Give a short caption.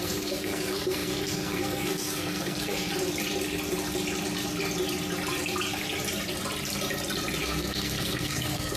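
Aquarium filter outflow pouring a steady stream into a turtle tank, a continuous splashing trickle, with a steady low hum underneath.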